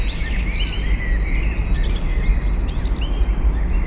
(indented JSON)
{
  "title": "Brno, Lužánky - park ambience",
  "date": "2021-04-14 04:30:00",
  "description": "04:30 Brno, Lužánky park\nSoundscapes of the Anthropocene\n(remote microphone: AOM5024/ IQAudio/ RasPi2)",
  "latitude": "49.20",
  "longitude": "16.61",
  "altitude": "213",
  "timezone": "Europe/Prague"
}